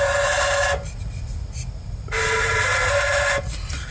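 Wooden Native American flute from a kit, blown for two short, breathy notes. The first lasts about a second; the second starts lower and steps up. Its poor tone comes from a splitting edge that is too thick and not knife-sharp, as the maker judges.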